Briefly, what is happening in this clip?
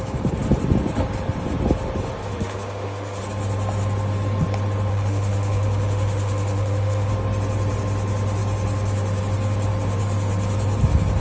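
Coloured pencil scratching over sketchbook paper in three short spells of colouring, over a steady low hum.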